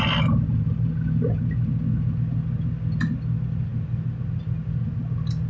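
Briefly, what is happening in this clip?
A vintage Sunbeam stand mixer's loud running cuts off sharply a little way in. A steady low hum follows, with a few faint clicks as the mixer head is handled and tilted up.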